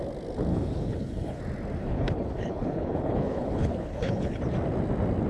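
Wind rushing over an action camera's microphone on a moving road bike: a loud, ragged rumble, with a few faint clicks about halfway through.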